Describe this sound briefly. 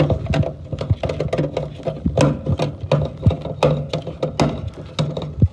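Screwdriver tightening the screws of an Intertherm furnace's burner orifice bracket: irregular metallic clicks, taps and scrapes against the sheet metal, over a low hum.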